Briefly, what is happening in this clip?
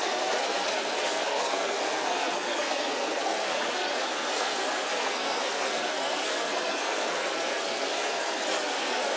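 A large congregation praying aloud all at once: a steady, dense roar of many voices with no single words standing out.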